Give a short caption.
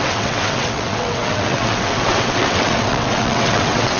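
Boat engine running low and steady under wind and water rushing past the hull, heard from on board.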